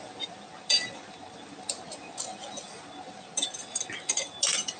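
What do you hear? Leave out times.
Steel surgical instruments clinking and clicking as they are handled and set against the retractors: a handful of light, scattered metallic ticks.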